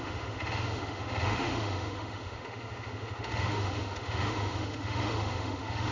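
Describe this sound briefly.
Honda Unicorn motorcycle's single-cylinder engine running with a rattling 'karra karra' knock from inside the engine, the sign of a failed connecting rod.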